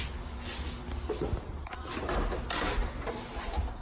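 Wooden closet door being opened: a few sharp knocks and clicks from the knob, latch and door. The loudest two come close together a little past the middle.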